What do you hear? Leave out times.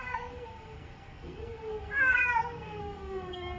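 Cats meowing and yowling in a tense standoff.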